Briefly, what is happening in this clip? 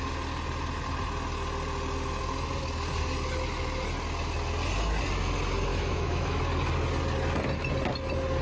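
Dennis side-loader garbage truck's diesel engine idling and running up close.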